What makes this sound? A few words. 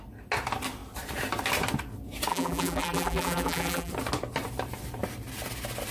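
plastic bag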